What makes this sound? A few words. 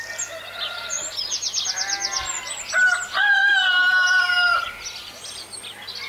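rooster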